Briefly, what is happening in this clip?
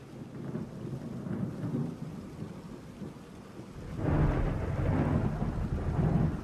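Thunderstorm.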